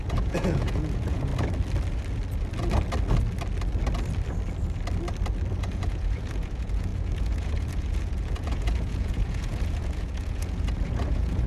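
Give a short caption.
Rain pattering on a vehicle's roof and windshield, heard from inside the cab, over the steady low rumble of the engine and tyres moving slowly along a wet dirt track.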